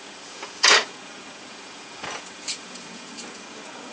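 Small metal clicks from handling a Euro-cylinder lock's parts with tweezers: one sharp click about a second in, then a few faint taps.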